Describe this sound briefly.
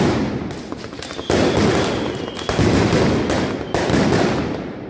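Mascletà: a dense, unbroken barrage of ground-level firecrackers (masclets) banging in rapid strings, loud throughout.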